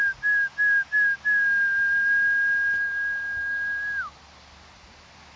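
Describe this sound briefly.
A whistle on one steady pitch: eight short, quick pips.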